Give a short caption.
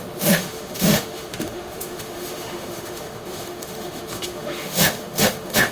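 Kitchen knife chopping waterleaf on a plastic cutting board.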